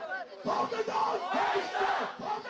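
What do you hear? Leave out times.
Raised, shouting voices of a protest crowd, continuous and loud, mixed with a woman speaking.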